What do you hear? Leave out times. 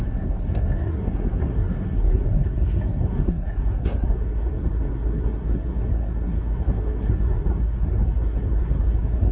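Car driving at highway speed: a steady low rumble of road and engine noise heard from inside the cabin, with a few faint clicks.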